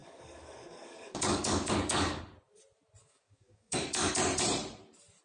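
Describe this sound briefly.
Hand-tool woodworking: a run of short bursts of cutting and scraping on softwood as a Stanley bench chisel pares out a dovetail socket, with quieter knocks and handling of the wood between.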